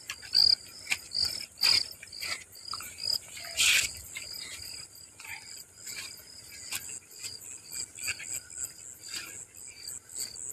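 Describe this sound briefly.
Crickets and other night insects calling steadily, a regular pulsing chirp over a high continuous trill.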